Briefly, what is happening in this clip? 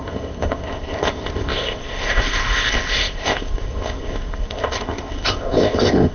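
Close-miked eating sounds: crunchy bites into a crispy fried dumpling and wet chewing.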